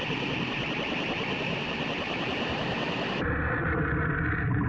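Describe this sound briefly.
A harsh, dense hissing and rasping noise effect from a 1960s BBC science-fiction soundtrack.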